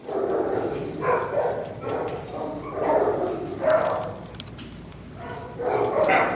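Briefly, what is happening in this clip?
Dogs barking in a shelter kennel, mixed with a person's voice talking.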